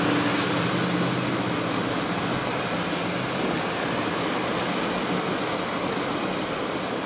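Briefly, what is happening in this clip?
Muddy floodwater rushing across a road while cars and trucks drive through it, tyres ploughing and splashing through the water.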